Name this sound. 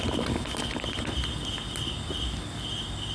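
cricket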